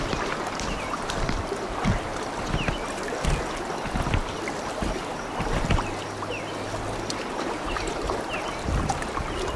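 Creek water running and rippling steadily, with scattered small ticks and knocks.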